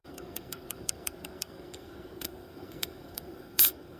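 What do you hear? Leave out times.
A small wood campfire crackling.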